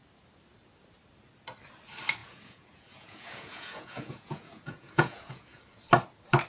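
Hands kneading and pulling sticky fluffy slime, made from glue and shaving cream, out of a bowl: a few soft clicks at first, then from about four seconds in a run of sharp, short sticky smacks and pops as the slime is pulled off the hands and bowl.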